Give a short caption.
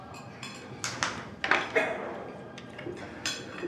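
Scattered light clinks and knocks of dishes and glassware being handled at a café counter.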